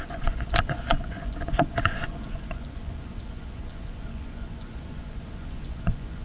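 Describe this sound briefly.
Scattered clicks and knocks of a .17 HM2 rifle and its scope-mounted camera being handled while aiming.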